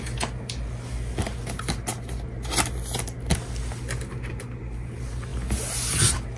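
Pokémon trading cards being handled: faint scattered clicks and rustles, with a short crinkly rustle about five and a half seconds in.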